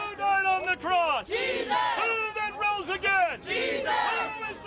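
Loud, raised voices shouting, at times overlapping one another.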